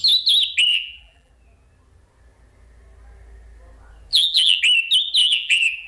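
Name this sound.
thrush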